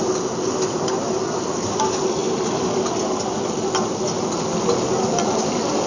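Busy fish-frying stall: a steady buzzing hum with a dense sizzle-like hiss of frying, and scattered light clicks of metal utensils.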